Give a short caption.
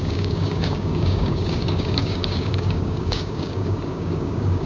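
Steady low rumble and hum of a moving vehicle heard from inside the cabin, with a few faint clicks and rattles scattered through it.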